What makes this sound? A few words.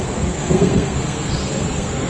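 wind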